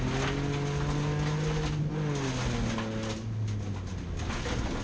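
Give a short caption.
Racing car engine revving hard, its pitch climbing and dropping again several times as the throttle is worked.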